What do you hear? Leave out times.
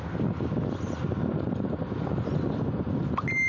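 Fishing-boat deck noise: the boat's machinery gives a steady low hum under wind on the microphone and irregular knocks and rustles.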